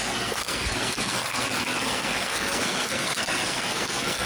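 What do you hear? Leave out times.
A small creek trickling steadily, with scattered light crunches and clicks of footsteps on the leafy path.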